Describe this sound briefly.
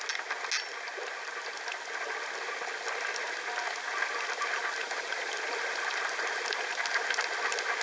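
Underwater sound picked up by a submerged camera.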